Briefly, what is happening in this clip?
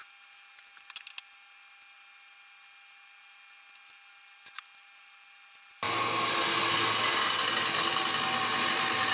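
A few light clicks over near quiet.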